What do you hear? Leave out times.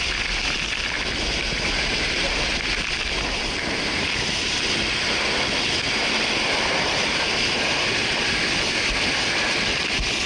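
Off-road 4x4 driving over an unpaved track.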